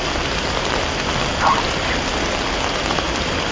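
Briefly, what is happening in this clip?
Rainwater runoff rushing and splashing over rocks down a flooded trail, a steady hiss of flowing water.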